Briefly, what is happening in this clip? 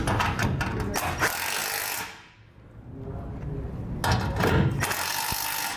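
Cordless impact driver running down hex bolts that fasten a steel nerf step to its mounting brackets.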